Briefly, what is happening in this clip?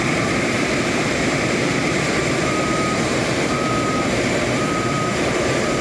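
Steady jet turbine roar from an Airbus A380 during pushback.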